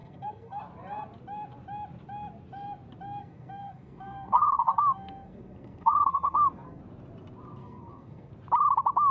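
Zebra dove (perkutut) calling: a run of short, soft coo notes about two a second, then three loud, stuttering, rapidly repeated coos, each about half a second long, a second or two apart.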